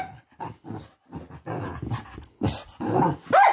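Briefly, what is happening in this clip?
Cavalier King Charles spaniel barking: short, sharp, high barks in runs of one to five.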